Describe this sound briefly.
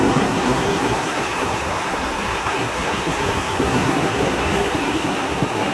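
Ocean surf.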